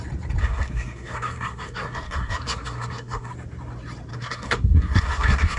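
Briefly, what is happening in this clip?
Paper scraps and cardstock being handled and slid on a table: faint rustling and scratching.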